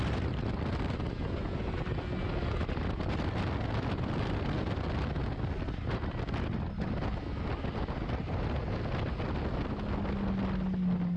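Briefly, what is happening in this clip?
Onboard sound of a 2019 Yamaha R6's inline-four engine at track speed, largely buried under heavy wind rush on the microphone.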